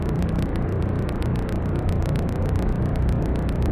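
Steady rain falling, with many small drop clicks over a low rumble.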